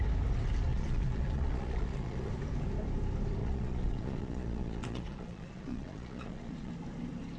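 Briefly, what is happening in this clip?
Outboard motor running steadily at trolling speed, a low rumble with water noise.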